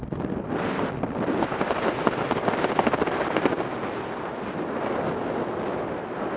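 Wind rushing and buffeting over a skydiver's helmet-camera microphone under an open parachute canopy: a steady rush with fine crackling gusts.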